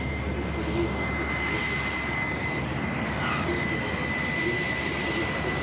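Su-27 jet fighter's twin turbofan engines running during a low-speed display pass: a steady rushing roar with a high whine that slowly sinks a little in pitch.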